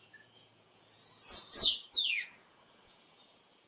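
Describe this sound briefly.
Tree squirrel calling.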